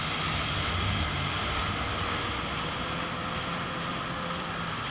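Jet ski engine running at speed, a steady low drone, with water spray hissing off the hull and wind on the microphone.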